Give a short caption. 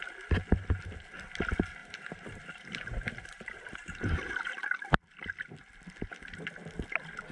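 Underwater sound picked up by a GoPro in its housing during a spearfishing dive: muffled water noise with a steady hiss and many scattered clicks and knocks.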